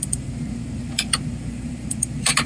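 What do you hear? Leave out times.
Computer mouse clicking.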